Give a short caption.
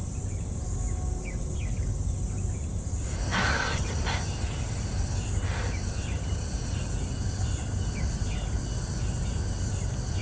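Outdoor park ambience: a steady high insect buzz like crickets, with many faint short chirps and a low rumble underneath.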